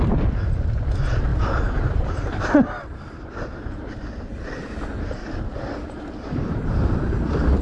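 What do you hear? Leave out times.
Mountain bike ridden fast down a dirt and gravel trail: a steady rumble of the tyres and wind on the microphone, with knocks and rattles from the bike.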